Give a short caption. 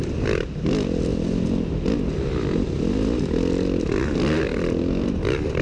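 Yamaha YZ250F four-stroke single-cylinder motocross engine with a full FMF titanium exhaust, revving up and falling off again and again as the throttle is opened and closed around the track.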